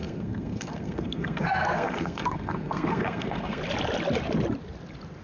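Water splashing and dripping with small knocks against a kayak while a just-caught flathead is handled, the splashing dying down about three-quarters of the way in.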